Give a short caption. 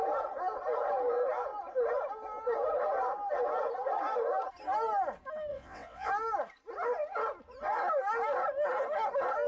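Several hunting hounds baying together without pause at the foot of a tree: they are barking treed, holding a mountain lion up in the branches. The overlapping voices drop away in brief lulls a few times.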